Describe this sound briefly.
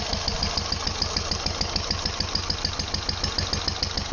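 Lister D single-cylinder air-cooled stationary engine running steadily, with a rapid, even exhaust beat.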